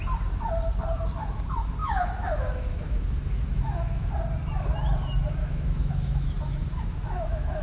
Sound effects > Animals
Chó Con Quậy 2 - Baby Dog 2
Baby dog complain. Record use iPhone 7 Plus smart phone 2025.11.02 06:44
baby, dog, pero, small